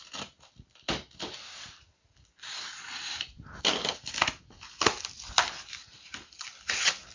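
Box cutter slicing through packing tape on a cardboard carton, then the cardboard being torn and pulled open: a run of scraping and tearing strokes, louder from about two seconds in, with a few sharp knocks.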